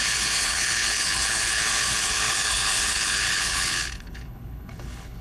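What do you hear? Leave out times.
The Magforce control tower's toy gear mechanism running steadily as it raises the striped barrier.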